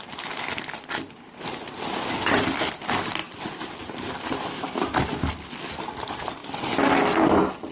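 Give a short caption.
Clear plastic zip-lock bags crinkling and rustling as they are handled and opened, in irregular bursts with short pauses.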